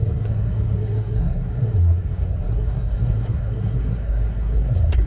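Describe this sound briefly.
Diesel engine of a piece of heavy logging equipment running steadily with a low rumble.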